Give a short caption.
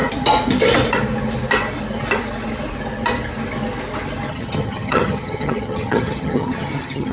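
A spoon stirring and folding thick chocolate batter in a stainless steel mixing bowl, with irregular clinks and scrapes of the spoon against the metal bowl.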